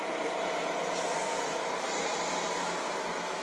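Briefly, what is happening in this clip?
Tamiya Mercedes-Benz Arocs 3348 radio-controlled tipper truck running as it drives off across a tiled floor.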